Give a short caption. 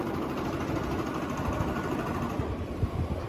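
Steady noise of running workshop machinery with a fast, regular rattle.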